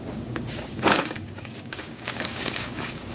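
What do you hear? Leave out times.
Clear plastic vacuum-sealer bag crinkling and rustling as handfuls of diced onion are pushed into it.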